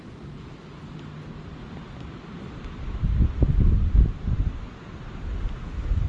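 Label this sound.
wind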